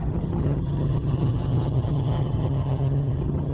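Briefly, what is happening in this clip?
Heavy, steady wind buffeting on a microphone mounted on a 2005 Suzuki GSX-R1000 at track speed.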